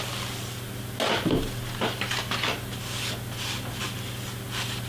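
A sharp knock about a second in as the small heat press is set down, followed by soft, scattered crinkling and rustling as the Teflon pressing sheet is lifted off the heat-transfer vinyl.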